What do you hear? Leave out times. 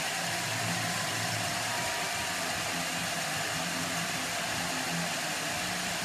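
CO2 smoke cannons blasting continuously, a loud steady hissing roar.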